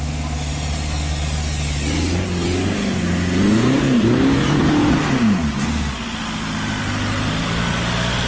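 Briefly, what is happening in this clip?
Engine of a tube-frame off-road trial buggy idling steadily.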